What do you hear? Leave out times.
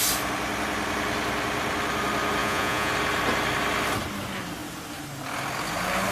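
McNeilus MSL garbage truck's diesel engine running at raised revs to drive the packer hydraulics.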